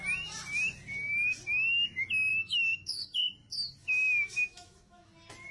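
White-rumped shama singing: a run of clear whistled notes, each a short upward or downward swoop, about two a second, fading near the end.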